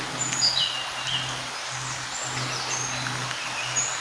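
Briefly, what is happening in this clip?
Woodland birds singing faintly, short high whistles and trills scattered throughout, over a low steady hum.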